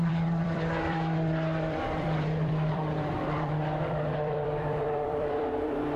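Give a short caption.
Piaggio P180 Avanti's twin pusher turboprops at takeoff power during the takeoff roll, rotation and climb-out. They make a loud, steady drone with a strong low propeller buzz, and the pitch shifts slightly as the aircraft goes by.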